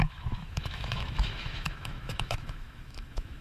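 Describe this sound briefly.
Wind buffeting the camera's microphone, with a low rumble and scattered sharp clicks and knocks.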